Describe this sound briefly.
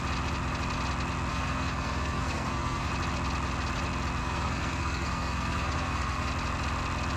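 Snowmobile engine coming off speed.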